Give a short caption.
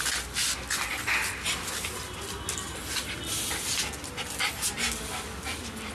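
Small white spitz-type dog panting in short, irregular breathy huffs as it plays, over a steady low rumble.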